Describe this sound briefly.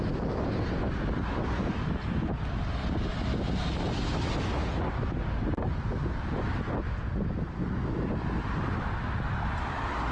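Steady wind and road noise on a GoPro's microphone during an electric-scooter ride, with car traffic around.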